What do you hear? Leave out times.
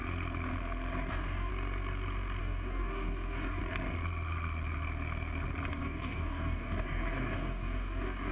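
Briggs & Stratton World Formula four-stroke kart engine running at racing speed, heard onboard the kart.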